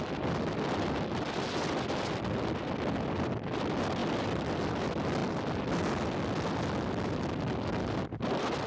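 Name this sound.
wind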